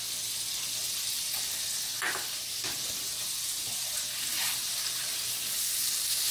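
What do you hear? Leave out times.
Shallots and garlic frying in melting butter in a skillet, a steady sizzle as they are stirred with a spoon.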